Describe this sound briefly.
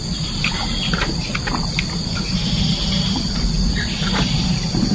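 Steady high-pitched insect drone.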